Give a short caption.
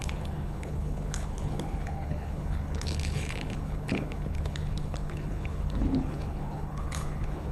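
Kitchen knife cutting through a baked brownie's crisp, cracked top crust: soft scraping and crackling as the blade presses down through the slab and onto the paper lining, with a few sharp clicks.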